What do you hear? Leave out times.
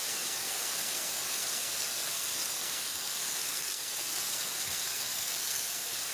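Heavy rain pouring steadily onto a waterlogged paved yard: a dense, even hiss.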